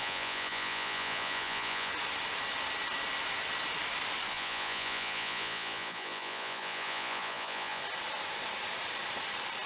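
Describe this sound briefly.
Twin General Electric F414 turbofans of a Super Hornet-family jet running close by on a carrier flight deck.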